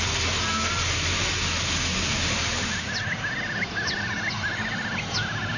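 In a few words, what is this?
steam locomotive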